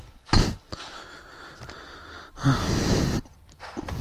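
A man's short breathy 'huh', a voiced exhale, about two and a half seconds in, after a brief sharp noise about half a second in.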